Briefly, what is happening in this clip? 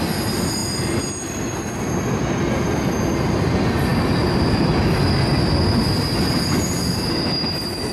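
Freight train of double-stack intermodal well cars rolling past, a steady rumble of wheels on rail.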